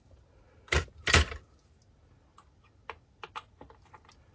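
Hands handling the plastic parts and wiring of a radio-controlled buggy's chassis: two solid knocks about a second in, then a run of small, irregular clicks and taps.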